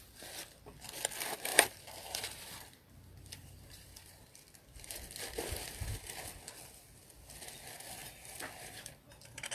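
Tissue paper and wrapping rustling and crinkling as items are handled and unpacked from a gift box, with a few sharper crackles, one about one and a half seconds in.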